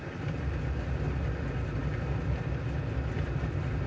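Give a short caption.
Steady low machine hum.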